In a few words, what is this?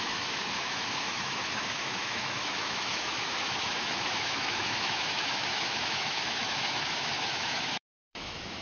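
waterfall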